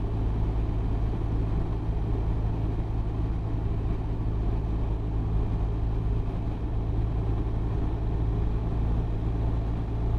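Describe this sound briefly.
BMW R1200RT's flat-twin boxer engine running steadily at cruising speed, with wind and road noise.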